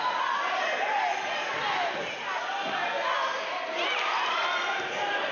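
Basketball being dribbled on a hardwood gym court, with a crowd and players' voices carrying through the large, echoing gym.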